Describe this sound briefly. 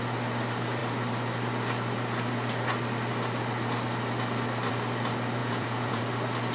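Steady low hum in the workshop, with a scattering of light clicks and taps as an aluminium wing nose rib is handled and fitted against the wing structure.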